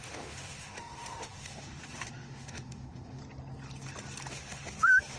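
Dog wading through shallow water, light splashing over a steady low rumble. A single short high chirp about five seconds in is the loudest sound.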